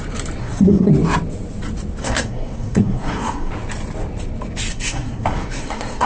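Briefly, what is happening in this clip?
Irregular light clicks and taps from small parts being handled on a workbench.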